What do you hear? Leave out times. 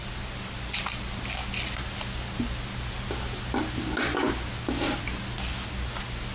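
Small craft scissors snipping thin paper.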